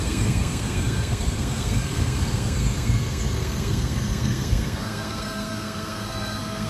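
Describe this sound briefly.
Seaplane's propeller engine running steadily, with a high whine over the low drone.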